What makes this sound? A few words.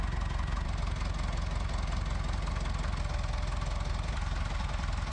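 tractor engine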